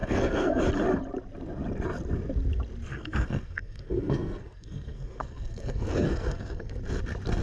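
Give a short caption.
Muffled underwater sound picked up by a submerged camera under a boat hull: gurgling, rushing bursts of water noise with scattered clicks and scrapes.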